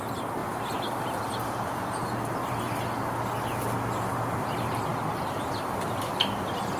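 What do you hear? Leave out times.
Small birds chirping and calling in short scattered notes over a steady, faint background hiss.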